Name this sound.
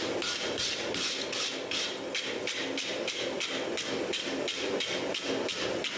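hammer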